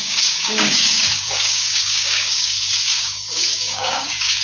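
Water from a garden hose running and splashing onto a wet floor, a steady hiss. A low steady hum sits underneath from about a second in.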